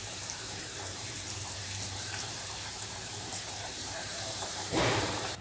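Pot of soup simmering on the stove: a steady bubbling hiss over a faint low hum. About four and a half seconds in there is a short, louder rush, and then the hiss cuts off suddenly.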